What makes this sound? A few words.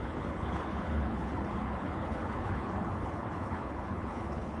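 ambient noise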